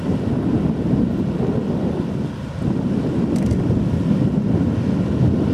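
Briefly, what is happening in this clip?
Wind buffeting the microphone.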